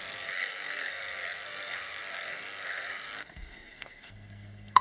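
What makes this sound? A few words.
beard trimmer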